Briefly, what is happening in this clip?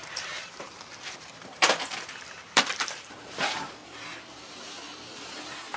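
Clean-up at a sawmill: rustling and scraping with irregular clattering knocks of wood scraps and offcuts being handled and tossed.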